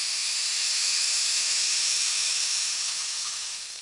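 A long rainstick-style tube filled with loose seashells, tilted so the shells trickle through it with a steady rain-like hiss that fades out near the end.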